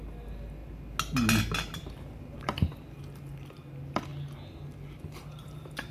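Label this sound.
cutlery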